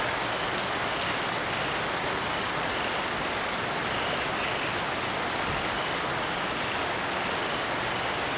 樹蛙亭庭園餐廳, 埔里鎮桃米里, Taiwan - Heavy rain
Frog chirping, Heavy rain
Zoom H2n MS+ XY